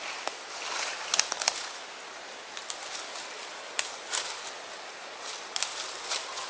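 Dry twigs snapping off a dead branch by hand, a string of sharp cracks, with dead leaves rustling underfoot. The loudest snaps come about a second in and again near the end.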